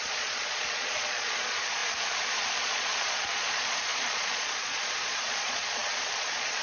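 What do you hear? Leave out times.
Chopped fresh water spinach (kalmi shak) sizzling hard in hot oil in a pan: a loud, steady hiss as the greens hit the oil.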